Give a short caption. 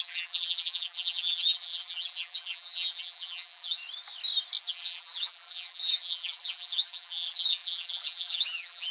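Dense outdoor chorus of insects and birds: a steady high insect trilling with many quick falling chirps layered over it throughout.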